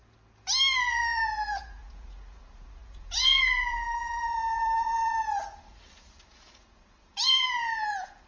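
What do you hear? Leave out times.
A kitten meowing.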